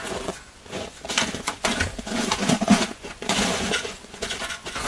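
Footsteps in snow, an uneven run of soft steps.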